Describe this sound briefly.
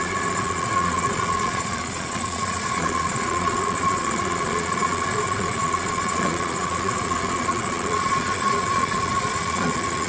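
1964 DoAll 1612-U metal-cutting bandsaw running.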